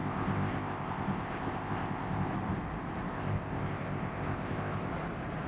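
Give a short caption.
Steady road noise of a car driving through a road tunnel, heard from inside the car: an even rush of tyre and engine noise with no distinct events.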